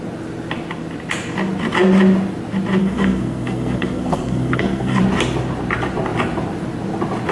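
Scattered light metallic clicks and taps as a pin and its linkage are worked back into the top of the oil-filled piston cylinder on a 1916 Burroughs Class 3 adding machine's handle mechanism.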